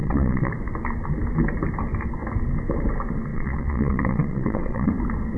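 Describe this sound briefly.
A metal ladle stirring and scooping broth in a stainless steel soup pot: soft liquid sloshing with scattered faint clinks.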